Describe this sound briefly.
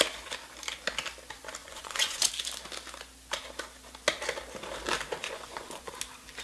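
Hands opening trading-card packs: foil pack wrappers crinkling and tearing, with cardboard boxes and packs being handled. The sound comes as irregular rustles and sharp clicks, with a few longer crinkly stretches.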